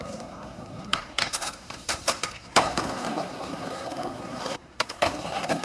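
Skateboard wheels rolling on pavement, broken by sharp clacks of the board hitting the ground, the loudest landing about two and a half seconds in.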